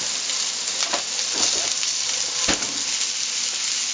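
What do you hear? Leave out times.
Shrimp and sliced potatoes sizzling in oil in a hot frying pan, a steady frying hiss with a few short knocks.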